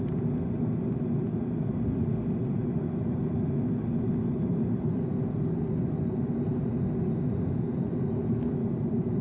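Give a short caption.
Boeing 737-500 cabin noise during the takeoff roll: the CFM56-3 turbofan engines at takeoff power make a steady, loud low noise that holds level throughout. A few faint sharp clicks of cabin rattle sound over it.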